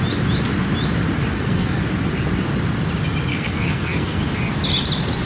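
Small birds chirping and singing in short phrases, with a louder burst of calls about four and a half seconds in, over a steady low rumble of wind.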